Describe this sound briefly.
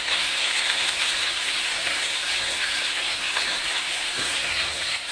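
Chicken pieces deep-frying in hot oil in a steel wok.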